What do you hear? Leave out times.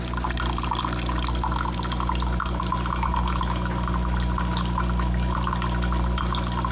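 Coffee streaming from a Cuisinart single-serve brewer's spout into a partly filled paper cup, a continuous trickling splash, over a steady low hum from the machine.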